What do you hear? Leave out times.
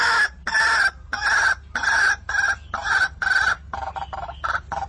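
White-breasted waterhen (ruak-ruak) calls played as a hunting lure: a loud, rapidly repeated croaking call.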